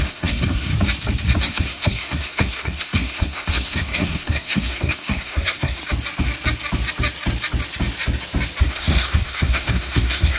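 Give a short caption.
Marshall 7hp portable steam engine running under steam: its exhaust beats in a fast, even rhythm over a steady hiss of steam.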